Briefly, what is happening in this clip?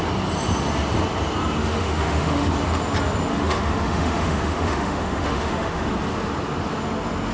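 Tram running along the track.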